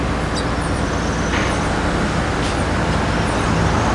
São Domingos, Niterói - Rio de Janeiro, Brazil - Birds in the area. Pássaros na área.
Domingo. Acordo de manhã cedo e os pássaros cantam na área. Gravo.
Sunday morning and the birds are singing in the area. I record.